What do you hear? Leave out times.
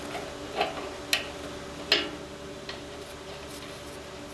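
A handful of sharp metallic clicks and taps as the brass fitting of a propane emergency shutoff valve is turned by hand onto its taped threads, over a steady low hum.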